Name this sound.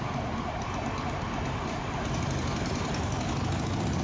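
siren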